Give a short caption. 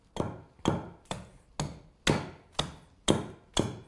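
Small carving axe chopping into an alder spoon blank held against a wooden chopping stump.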